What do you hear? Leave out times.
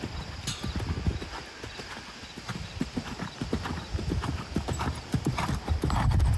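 Hoofbeats of a ridden horse on sand arena footing.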